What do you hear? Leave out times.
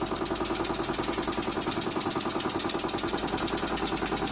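KMV vertical toy steam engine running steadily on live steam under load, driving a belt-driven paddle fan: a fast, even mechanical beat with a steady hum.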